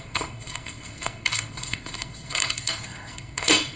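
Tarot cards being handled: faint rustles and light clicks as a card is drawn from the deck, then one sharp card snap near the end as it is laid down on the spread.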